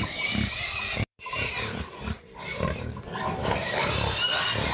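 An animal grunting over and over in short, low calls, about two to three a second. The sound cuts out completely for a moment about one and a half seconds in.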